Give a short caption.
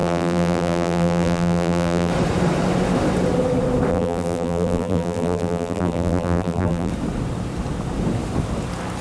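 Idling emergency vehicle engine, a steady low hum.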